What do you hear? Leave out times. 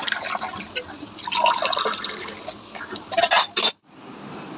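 Liquid, likely tea, poured through a steel strainer into a ceramic mug, trickling and dripping.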